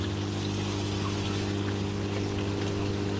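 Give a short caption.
Aqua One MariSys 240 marine aquarium running: a steady pump hum with water pouring and trickling through the filtration.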